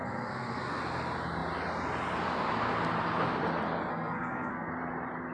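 Airplane flying overhead: a steady rushing engine noise that swells to its loudest a little past the middle, then fades away.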